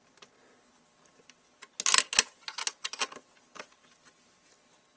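A 3/8 combination wrench clicking and clinking on the nut as the tailstock of a Dremel Moto-Lathe is tightened down. There is a loud cluster of sharp metal clicks about two seconds in, then a few scattered clicks.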